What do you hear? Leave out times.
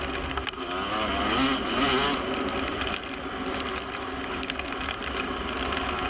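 KTM SX250 two-stroke dirt bike engine through a Pro Circuit R-304 shorty silencer, revving up and down as the bike is ridden hard along a trail.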